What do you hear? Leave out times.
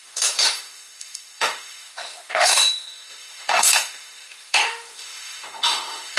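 Kitchen utensils clattering on a cutting board.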